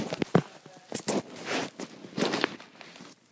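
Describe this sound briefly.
Handling noise close to the microphone.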